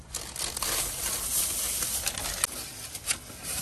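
Crinkling and rustling of takeout food packaging being handled, with scattered small clicks. A low rumble underneath stops about two-thirds of the way through.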